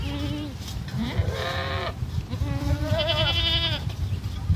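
A newborn lamb bleating three times, the last call long and quavering, over a low rumble.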